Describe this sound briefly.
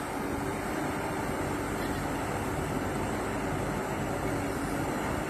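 Çukurova JMAC 888 backhoe loader's diesel engine running under hydraulic load as the backhoe arm digs soil.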